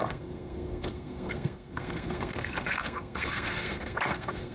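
Pages of a large picture book being turned and flipped by hand: several short paper swishes and rustles, the loudest at the start, about three seconds in and near the end, over a faint steady hum.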